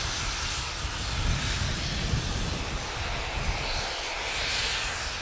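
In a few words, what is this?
steam locomotive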